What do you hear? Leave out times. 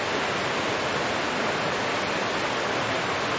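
Waterfall.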